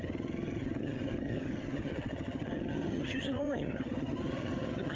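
Dirt bike engine running on a rough forest trail, with a steady pulsing note that carries through the whole stretch.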